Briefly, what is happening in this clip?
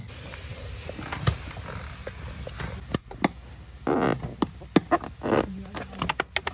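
Irregular clicks, taps and clatter of tools and trim parts being handled during car dashboard removal, over a steady low hum.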